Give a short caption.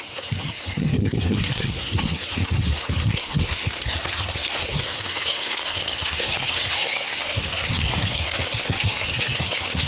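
Muddy water trickling and running down a small earthen channel, a steady splashing hiss with uneven low thumps.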